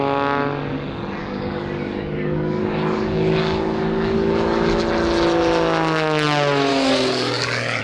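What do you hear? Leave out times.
Pitts Special aerobatic biplane's piston engine and propeller running at display power, its pitch swinging up and down through the manoeuvres.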